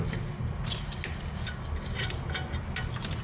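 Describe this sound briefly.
Hand tools clicking and clanking on metal as the clamps and bolts on a diesel engine's intake horn are loosened.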